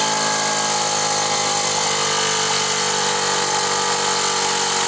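Steamco STC01 toy steam engine running at high speed: a steady whirring hum over a hiss of escaping steam, the pitch easing down slightly over a few seconds.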